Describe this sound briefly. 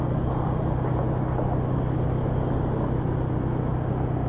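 Construction site ambience dominated by a heavy machine's engine running steadily, a low rumble with a steady hum.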